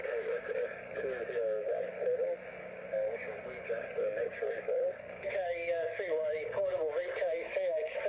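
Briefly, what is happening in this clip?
Single-sideband voice traffic on the 40-metre band coming from a Yaesu FT-817's speaker: thin, narrow-band voices over a steady hiss.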